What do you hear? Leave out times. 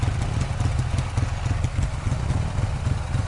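Ural sidecar motorcycle's flat-twin engine.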